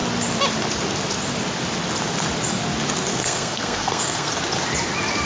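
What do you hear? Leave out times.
Birds calling around a pond.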